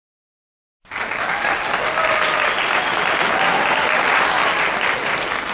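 Crowd applause, many hands clapping densely and evenly. It starts suddenly about half a second in, out of dead silence.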